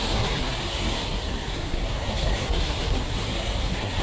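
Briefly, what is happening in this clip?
Wind buffeting the microphone over the rush of sea water along a moving boat, steady throughout.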